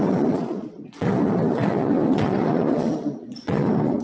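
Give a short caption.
Marching drum beat.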